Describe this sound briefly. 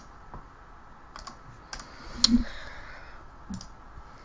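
Typing on a computer keyboard: irregular runs of key clicks.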